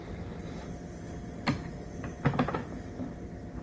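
Low room tone with a few faint clicks and knocks of hard plastic graded-card slabs being handled and set down on a wooden table. There is one click about halfway through and a short cluster just after.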